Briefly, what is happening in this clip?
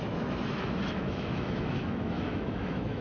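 Boeing 777-300ER's twin General Electric GE90-115B turbofans running at taxi power.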